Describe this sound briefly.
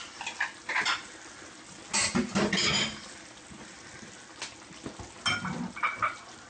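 Ceramic dishes and a spoon clinking and knocking in short clusters as a plate and bowl are set out on a wooden board. Under them is the faint bubbling of a creamy tomato sauce simmering in a nonstick pan.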